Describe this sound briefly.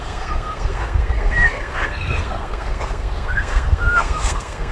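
Wild birds singing.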